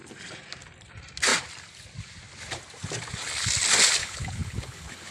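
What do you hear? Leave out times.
Water sloshing and splashing against a small outrigger boat.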